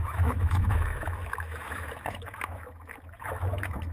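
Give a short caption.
Water rushing and spraying past a stand-up paddleboard riding a wave, with wind buffeting the board-mounted microphone.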